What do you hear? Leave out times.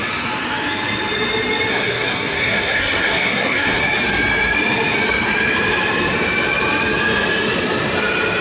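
Taipei Metro Circular Line train pulling into an elevated station behind platform screen doors.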